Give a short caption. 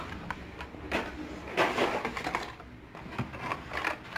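Hot Wheels blister packs, plastic bubbles on cardboard cards, being handled and pulled out of a cardboard case: scattered clicks and taps with short bursts of rustling at uneven times.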